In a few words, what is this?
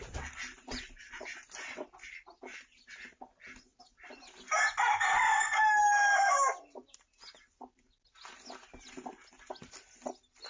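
rooster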